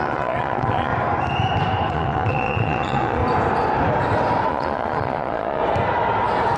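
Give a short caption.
Basketball dribbling and bouncing on a hardwood gym floor during a scrimmage, with sneakers squeaking and players' and coaches' voices echoing around the gym.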